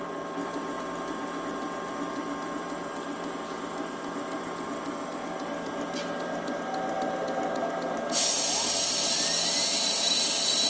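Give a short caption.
Tripet MUS 100 internal grinding machine running.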